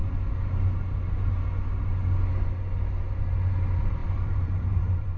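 Cessna 208B Grand Caravan's single turboprop engine and propeller heard from inside the cockpit in flight: a steady low drone that does not change.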